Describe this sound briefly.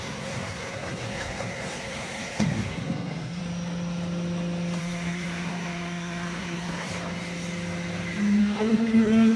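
Enerpat T200XL hydraulic can press running: a steady hum from its motor and piston pump.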